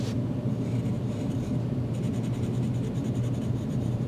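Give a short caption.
Wooden graphite pencil scratching on paper in rapid small strokes as small shapes are shaded in, over a steady low hum.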